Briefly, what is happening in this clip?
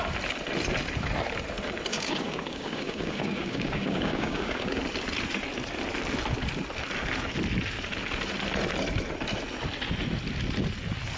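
Mountain bike riding down a dirt singletrack: tyre rumble and rattling of the bike over the rough trail, with wind buffeting the microphone.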